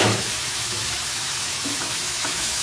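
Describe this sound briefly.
Chicken frying in a non-stick wok, sizzling and hissing in oil with a splash of water just added, while a wooden spatula stirs.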